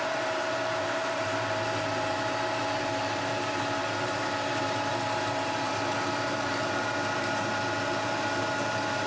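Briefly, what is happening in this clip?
Vintage horizontal milling machine with a vertical head attachment running, a steady gear whine from the spindle drive, while an end mill cuts a metal block clamped in the vise.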